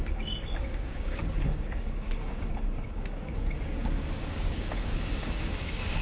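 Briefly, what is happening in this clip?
A vehicle driving slowly over a rough dirt track, heard from inside the cab: a steady low engine and road rumble, with frequent short rattles and knocks from the bumpy ground.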